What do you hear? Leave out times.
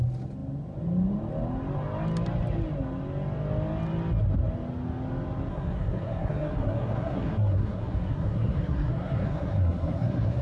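BMW X4 M40i's 3.0-litre turbocharged inline-six (N55) heard from inside the cabin: a quiet idle.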